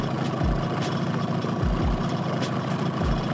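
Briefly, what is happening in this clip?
Two-stroke Yamaha outboard motor idling steadily, with irregular low thumps.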